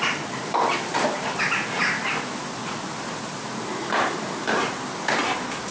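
Doberman snapping at falling snowflakes: a string of short, sharp clicks of its jaws closing, coming at irregular intervals with a pause in the middle.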